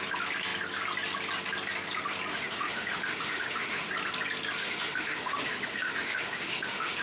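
Water trickling and splashing down the tiers of a five-tier tabletop fountain in a steady patter of many small drips, with a faint steady hum underneath.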